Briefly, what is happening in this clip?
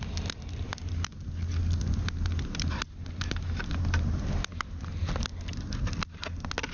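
Wood campfire burning in a steel fire ring, crackling with frequent sharp pops and snaps.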